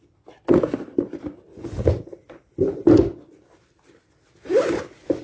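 Handling noise from a cardboard cube box and a fabric bag: a few short rustles and knocks, with a sharp knock a little past two and a half seconds in and a brief hissing rustle near the end.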